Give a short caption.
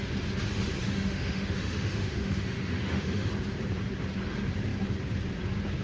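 Freight train of tank cars rolling past close by: a steady, loud rumble of steel wheels on the rails.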